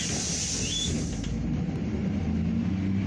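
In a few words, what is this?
public transport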